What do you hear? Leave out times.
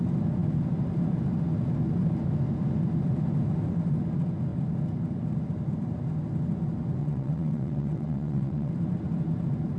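Steady low cabin noise of a jet airliner in cruise, the engines and rushing airflow heard from inside the cabin as an even roar, strongest in the low range.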